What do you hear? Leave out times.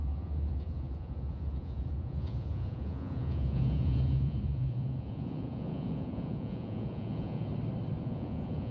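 On-board running noise of a KiHa 187 series diesel railcar at speed: the steady drone of its diesel engine, mixed with wheel and rail noise.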